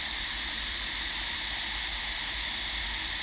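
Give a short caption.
Steady rush of air around a Fox glider's cockpit canopy on aerotow.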